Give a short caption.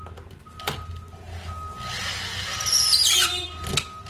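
Cordless drill driving a screw into a metal armrest bracket on a seat back.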